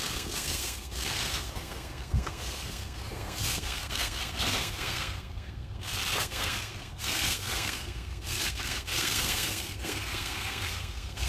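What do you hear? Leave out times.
An oversized paint roller being rolled over a painted wall, a faint swishing hiss with each stroke, stroke after stroke.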